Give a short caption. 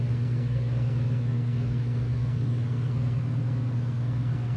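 Steady low hum.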